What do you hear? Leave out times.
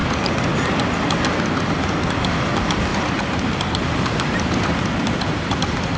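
An HO-scale model passenger train of stainless-steel streamlined cars rolling past on its track: a steady rumble of wheels on rail, with many small sharp clicks as the wheels cross rail joints.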